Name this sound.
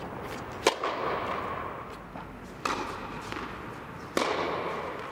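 tennis racket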